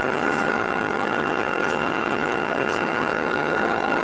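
Steady machine hum with an even high whine over a hiss of background noise, and a few faint ticks.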